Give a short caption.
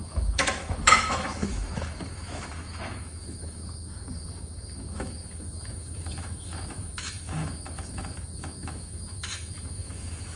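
Crickets chirping steadily.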